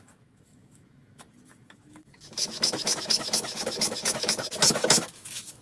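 A small hand plane shaving the edge of a block of timber clamped in a vise, cutting a bevel down to a marked line: after a quiet start, a quick run of rasping strokes from about two and a half seconds in, lasting some two and a half seconds.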